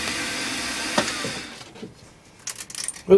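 Bench milling machine spindle running steadily with a centre drill, then winding down and stopping about one and a half seconds in. A few light metallic clicks follow as a drill bit drops into the table's T-slot.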